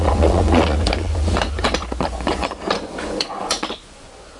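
A wooden toy train engine pushed by hand along wooden track, its wheels rolling with a low rumble and a run of clicks and knocks. The rumble stops about three seconds in, leaving a few scattered clicks.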